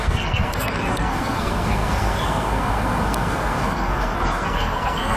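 Outdoor background ambience: a steady faint hiss with small birds chirping now and then, and a couple of soft knocks a little under half a second in.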